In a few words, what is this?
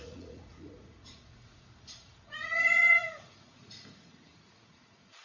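cat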